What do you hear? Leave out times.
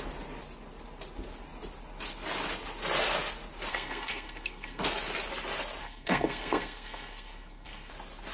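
Rustling and handling as clothes and a padded fabric bag are picked up and moved about.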